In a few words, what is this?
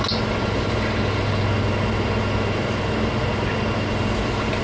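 school bell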